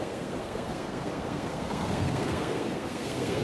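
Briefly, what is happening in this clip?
Dachshund puppy mouthing a frozen puddle.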